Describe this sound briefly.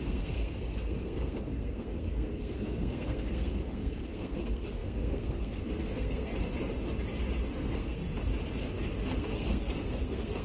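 Passenger train rolling along the track, heard from an open-air car: a steady, unbroken rumble with faint scattered ticks from the wheels.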